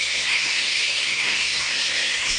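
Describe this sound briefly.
Roosting colony of flying foxes (large fruit bats) giving a dense, steady chorus of high-pitched squeaks and chatter.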